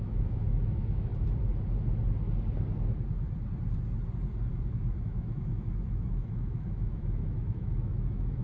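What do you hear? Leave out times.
Car driving, heard from inside the cabin: a steady low rumble of road and engine noise.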